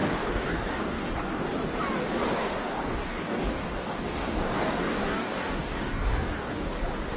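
Small waves breaking and washing up the sand at the shoreline, a steady rush of surf, with wind buffeting the microphone and faint voices of people on the beach.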